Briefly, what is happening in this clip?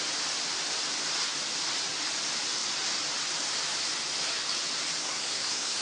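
Overhead rain shower running on its tropical shower setting: a steady hiss of falling water.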